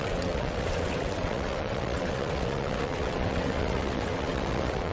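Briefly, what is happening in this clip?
Steady wind rushing over the microphone, an unbroken rumbling noise.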